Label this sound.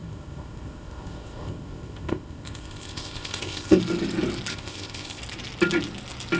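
frying pan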